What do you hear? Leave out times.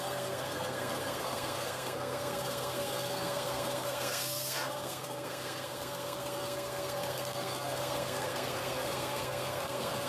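Vacuum cleaner running steadily with a constant hum, its nozzle pushed over carpet. A few brief crackles sound as bits of debris are sucked up.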